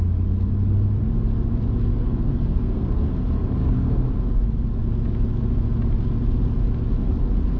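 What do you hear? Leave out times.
Car engine and tyre noise on a wet road, heard from inside the car.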